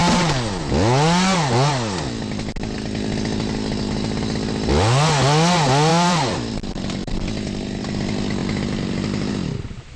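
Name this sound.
chainsaw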